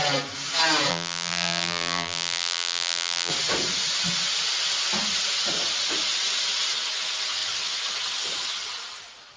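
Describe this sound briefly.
Angle grinder cutting sheet steel in short repeated passes, its motor pitch dipping under load with each pass.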